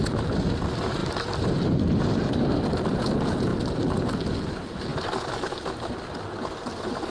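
Wind rumbling over a helmet-mounted camera's microphone on a cross-country mountain bike running down a dirt and gravel track, with tyre noise and scattered clicks and rattles from the bike. It swells about one and a half seconds in, then eases off.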